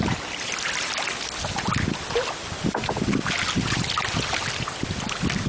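Wooden paddles dipping and pulling through still lake water from a small rowed boat, with splashes and knocks every second or two. Wind buffets the microphone.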